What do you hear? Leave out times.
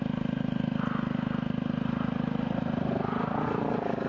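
A small motorbike engine idling steadily close by, with quick even firing pulses.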